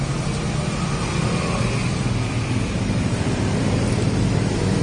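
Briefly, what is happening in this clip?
A steady low mechanical hum from a running motor.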